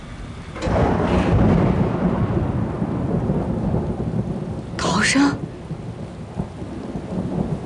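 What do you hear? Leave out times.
Steady rain with thunder.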